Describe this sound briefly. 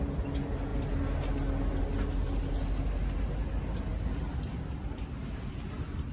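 Two Union Pacific diesel locomotives passing close by, their engines running with a steady low drone and sharp clicks of the wheels over the rails.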